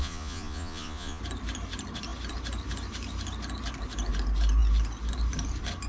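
Quick, light ticking of thread being wound off a bobbin around the hair on a bucktail jig head, over a low rumble that swells a little past the middle.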